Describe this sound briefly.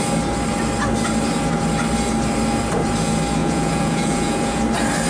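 Steady background hum.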